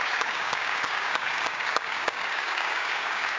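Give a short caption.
Audience applauding.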